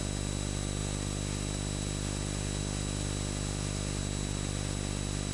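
Steady electrical hum and hiss with nothing else in it: the background noise of an old videotape recording, with mains hum.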